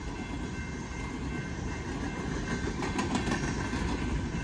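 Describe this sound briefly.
Empty coal cars of a freight train rolling past at a grade crossing: a steady rumble of steel wheels with a clickety-clack over the rail joints.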